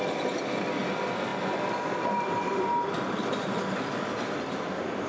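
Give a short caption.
Vintage yellow streetcars running on street rails, with the steady rumble of the cars.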